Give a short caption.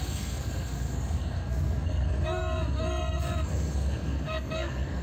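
Horn of a Kansas City Southern de México GE ES44AC freight locomotive played as a horn show.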